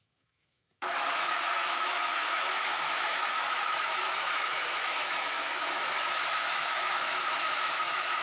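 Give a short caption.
A hose spray nozzle jets water onto a screen-printing screen to wash out the exposed emulsion.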